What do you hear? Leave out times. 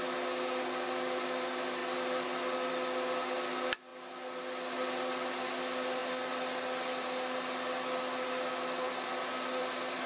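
An electric motor runs with a steady hum.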